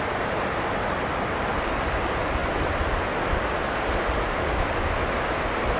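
Steady distant roar of a Boeing 737-700's CFM56 jet engines as the airliner rolls out along the runway after touchdown, mixed with the rush of river rapids. A low rumble grows from about two seconds in.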